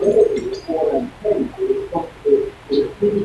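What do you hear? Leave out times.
Birds cooing.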